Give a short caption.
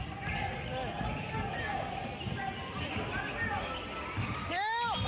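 Basketball being dribbled on a hardwood gym floor, with sneakers squeaking as players run and cut, and indistinct voices calling out in a large echoing gym.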